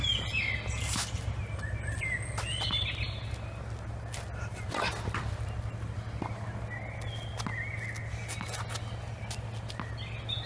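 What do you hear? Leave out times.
Tennis ball struck by a racket and bouncing on a hard court.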